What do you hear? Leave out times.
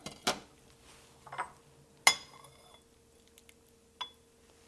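Stainless steel cookware clattering: a ladle and stockpot lid knocking and clinking against a steel pot, with a few quick clatters.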